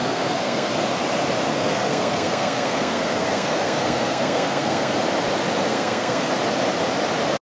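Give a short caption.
A waterfall rushing close by.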